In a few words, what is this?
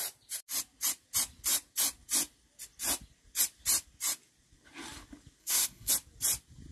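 spray can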